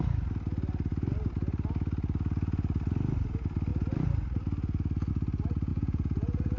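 Four-stroke dirt bike engine running at a high idle with an even beat, revved briefly a few times in the first half.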